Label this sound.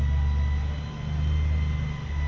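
fire truck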